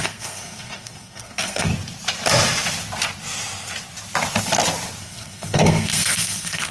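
Several sharp thumps on a desktop, the loudest about two seconds in, with paper rustling between them: documents being rubber-stamped and handled.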